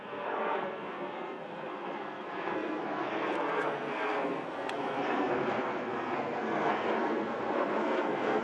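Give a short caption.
Twin-engine jet airliner passing low overhead on landing approach with its gear down.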